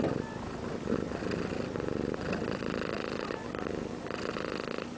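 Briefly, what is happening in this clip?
Orange-and-white domestic cat purring steadily, recorded up close.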